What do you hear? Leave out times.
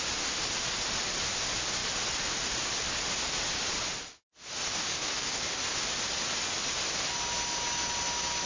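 Self-noise of a Behringer S32 stage box mic preamp, its input terminated with a 150 ohm resistor and boosted 80 dB.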